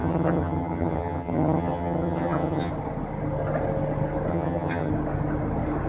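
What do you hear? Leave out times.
Heavy diesel machinery of a tracked log loader and an off-highway log truck running steadily, with a whine that comes and goes and a few sharp metal clanks.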